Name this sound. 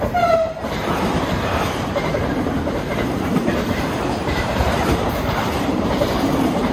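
freight train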